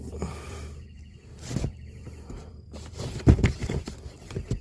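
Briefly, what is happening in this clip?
Hand wrenches working the bolts of a car's transmission crossmember from underneath.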